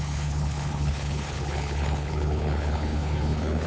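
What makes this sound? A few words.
tractor engine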